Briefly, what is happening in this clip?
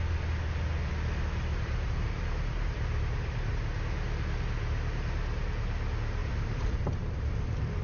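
Single piston engine and propeller of a Piper Cherokee droning steadily as heard inside the cabin, at reduced power while landing.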